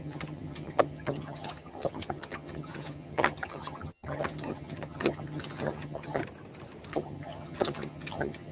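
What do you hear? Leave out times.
Small waves lapping and slapping against the hull of a drifting wooden boat, with many short knocks and splashes.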